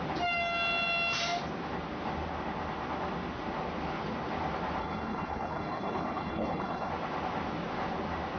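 Vande Bharat Express train horn sounding one blast of about a second, a steady pitched tone, about half a second in. It is heard from inside the driver's cab over the steady running noise of the train.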